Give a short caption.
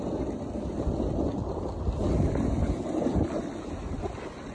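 Wind rushing over a phone microphone while riding down a groomed snow slope on a snowboard, with the board sliding on the snow. A few short knocks break through.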